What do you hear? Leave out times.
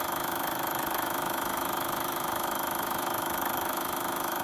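Super 8 film projector running steadily, the even whir of its motor and film mechanism.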